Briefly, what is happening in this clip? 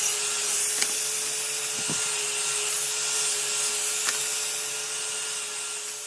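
Angle grinder fitted with a sanding disc running with a steady whine.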